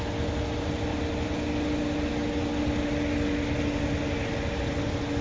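A car idling while parked: a steady low hum with a faint, unchanging whine over it.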